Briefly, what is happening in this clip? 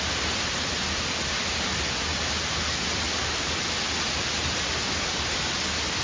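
Steady rushing of Tempesta Falls, water cascading over rock ledges in a gorge: an even, unbroken wash of noise.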